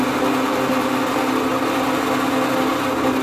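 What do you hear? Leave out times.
Benchtop drill press motor running steadily while it bores into a block of wood.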